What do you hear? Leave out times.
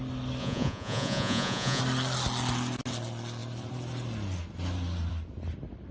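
Kamaz-master rally truck's diesel engine running hard as the truck passes close by on sand.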